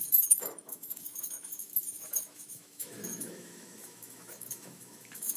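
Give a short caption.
A Boxer and a Brussels Griffon play-fighting on a fabric couch: panting and scuffling.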